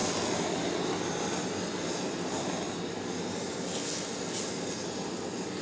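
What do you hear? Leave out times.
Butane torch flame running with a steady rushing hiss while it browns the cheese and pepperoni on top of a baked pizza.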